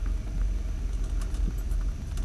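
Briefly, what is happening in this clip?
Off-road vehicle crawling over a rough dirt trail: a low, steady engine rumble with rattling and knocking from the body.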